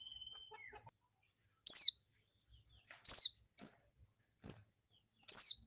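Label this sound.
white-eye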